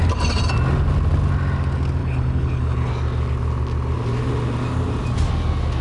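Ski-Doo snowmobile engines starting up and running steadily, their pitch rising about half a second in as one sled pulls away through the snow.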